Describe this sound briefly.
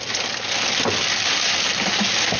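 Packaging rustling and crinkling by hand, with scattered light knocks and scrapes, as a boxed ice cream maker is unpacked.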